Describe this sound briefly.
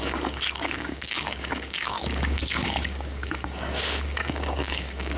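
Close-miked eating sounds: fingers squishing and mixing curry-soaked rice on a plate, with sharp crunching bites and chewing breaking in irregularly throughout.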